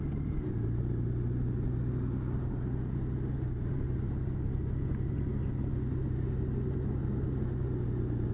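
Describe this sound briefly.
Large motorcycle's engine running steadily while riding.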